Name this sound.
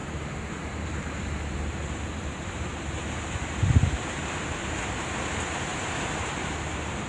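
wind noise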